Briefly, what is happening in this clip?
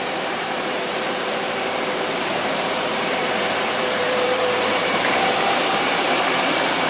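Menzi Muck A71 walking excavator's engine running steadily.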